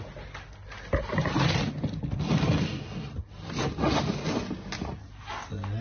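Rustling and scraping as a handheld phone is carried and moved about, with a sharp knock about a second in.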